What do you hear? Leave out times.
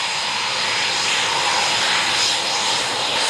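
Twin EJ200 turbofan jet engines of RAF Eurofighter Typhoons running at taxi power.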